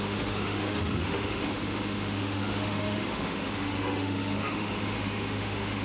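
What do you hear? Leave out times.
Diesel engine of an excavator working on a floating pontoon, running with a steady low drone while its arm churns the water.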